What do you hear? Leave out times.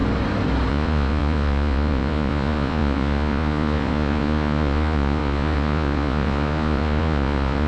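Single-cylinder engine of a TVS Apache 200 motorcycle running steadily at cruising speed, mixed with road and wind noise.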